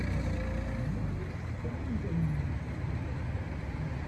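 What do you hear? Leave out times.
Steady low outdoor rumble, such as a phone microphone picks up beside a road.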